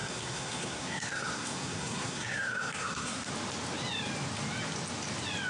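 A mother cat meowing outside, heard faintly: about five short, falling calls, one every second and a half or so.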